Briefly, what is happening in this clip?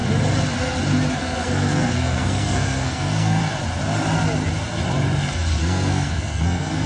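Classic Minis' small four-cylinder engines revving up and down as the cars are driven hard around a tight arena, the engine note rising and falling over and over.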